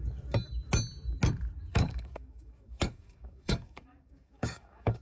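Cleaver chopping garlic cloves on a wooden chopping board: about eight sharp, unevenly spaced chops. Near the end the chopping stops and a steady low rumble takes over.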